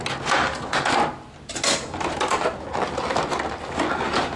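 Stiff clear plastic blister tray of a toy's packaging being handled: irregular crackles and clicks, with a few louder snaps in the first two seconds, then a run of small ticks.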